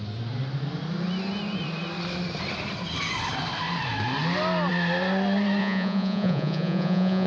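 A rally car's engine revving hard as the car approaches. The pitch climbs, drops sharply and climbs again about halfway through, then holds high, while the tyres squeal in the middle.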